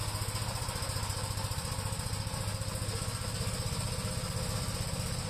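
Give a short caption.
Gravely garden tractor engine running steadily, shortly after a cold start following a month unused.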